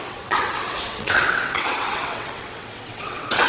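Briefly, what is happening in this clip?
Pickleball rally.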